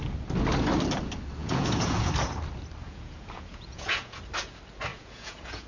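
Metal garage door being pulled open, with a rumbling slide in two surges over the first few seconds, then a few light knocks.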